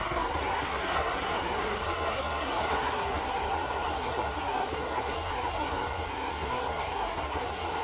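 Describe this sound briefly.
Indian Railways passenger train hauled by an electric locomotive passing by: a steady, loud rumble of wheels and coaches on the rails.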